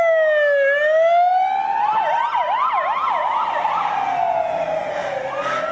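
Fire-and-rescue vehicle sirens: a slow wail that falls and rises again over a few seconds, with a second siren on a fast yelp overlapping it for a couple of seconds near the middle.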